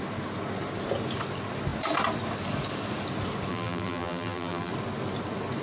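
A metal karahi set down on a steel grill grate: a short clatter of metallic clanks with a brief high ring, a little over one and a half seconds in, over a steady hiss.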